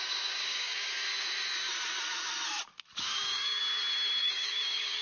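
Makita XFD14 cordless drill spinning a 1-1/8-inch auger bit in a hole in a dead tree trunk, backing it out to clear the hole. It runs steadily, stops briefly a little after halfway, then runs again with a high whine and cuts off suddenly.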